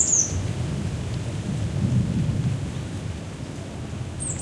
One little bird sings during a warm winter morning. Recorded near Aceña de la Borrega (Extremadura, Spain) using Audiotechnica BP4025 into Sound Devices Mixpre-3.